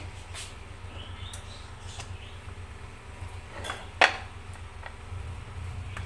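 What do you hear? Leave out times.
Serving spoon clinking and scraping against a metal cooking pot and a plate while cooked mutton is dished out: a few scattered clinks.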